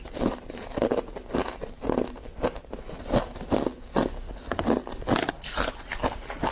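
Hard clear ice being crunched and chewed in the mouth, close to the microphone: sharp crunches in a steady run of about two a second.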